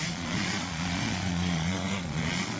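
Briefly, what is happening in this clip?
Several off-road motorcycle engines revving up and falling back, their pitches overlapping.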